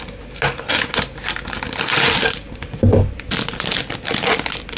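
Plastic snack packaging crinkling and rustling in irregular crackles as it is handled.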